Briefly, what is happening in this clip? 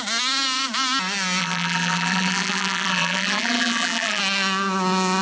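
Two-stroke chainsaw engine fitted in an RC powerboat, running at high revs with its pitch wavering as the throttle is worked.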